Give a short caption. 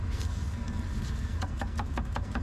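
A cleaver chopping cucumber on a round wooden chopping block: quick runs of sharp knocks as the blade strikes the wood. Under it runs the steady low rumble of street traffic.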